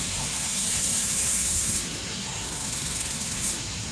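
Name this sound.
insect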